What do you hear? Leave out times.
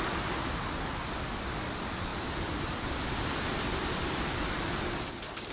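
Heavy rain in a thunderstorm downpour, a steady even rush.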